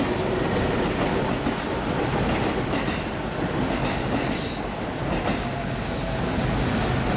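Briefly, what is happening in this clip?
JR East E233-1000 series electric commuter train pulling away from the platform. Its traction motors give a whine that rises in pitch as it accelerates, over the clatter and rumble of its wheels on the rails.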